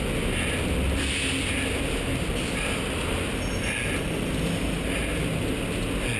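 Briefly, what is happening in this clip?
Running heard through a chest-mounted action camera.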